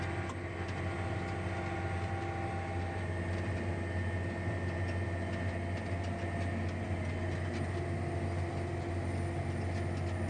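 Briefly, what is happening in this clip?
John Deere 9120 tractor's diesel engine running steadily under load while pulling a tillage implement. It is a constant low drone with a steady whine above it.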